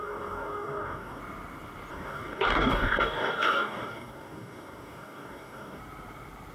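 Motor scooter crash: a sudden loud impact and clatter about two and a half seconds in, as a scooter hits the asphalt, with a second smaller clatter just under a second later. Steady engine and traffic hum runs before it and fainter after.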